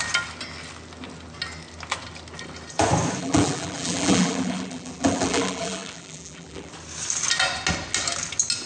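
Crawfish shells clattering as a batch is tipped from a wire-mesh strainer into a metal pan and pushed around, in several bursts of rattling and clicking. The densest, loudest run of clicks comes near the end.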